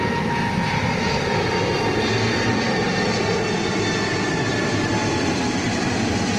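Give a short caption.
Boeing 787-8's Rolls-Royce Trent 1000 turbofans at take-off thrust as the airliner climbs out low overhead. It makes a loud jet roar, with engine tones falling in pitch as it passes.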